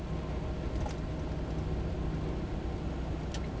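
Steady low drone of a semi-truck's engine and road noise inside the cab at highway speed.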